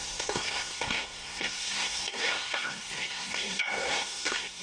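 Steel spatula stirring and scraping a thick onion-tomato masala in a metal pot over a wood fire, clinking against the pot, over a steady sizzle of hot oil. A couple of sharper knocks of the spatula on the pot come around the middle. The tomatoes have just gone in and are frying down into the masala.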